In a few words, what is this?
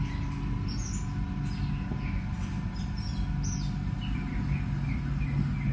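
bird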